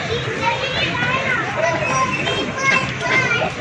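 Distant chatter of many people, with children's voices calling out; no clear words.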